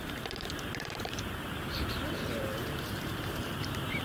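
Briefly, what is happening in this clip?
Night outdoor ambience.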